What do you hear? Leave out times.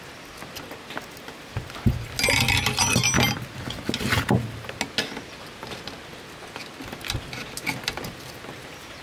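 Irregular metallic clinks and knocks from hand-tool work.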